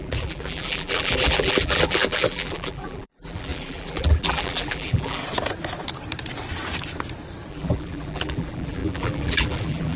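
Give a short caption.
Cardboard pieces and paper tubes being handled and fitted together: light scattered taps and scrapes.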